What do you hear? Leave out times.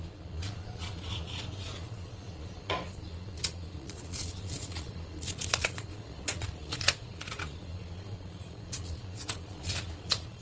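Kitchen knife peeling the green skin off raw Nendran bananas: irregular small clicks and scrapes as the blade cuts and lifts strips of peel.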